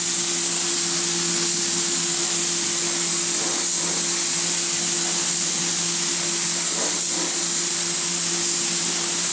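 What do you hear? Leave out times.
Gravity-feed compressed-air spray gun hissing steadily as it sprays primer onto car bodywork, with a steady low hum underneath.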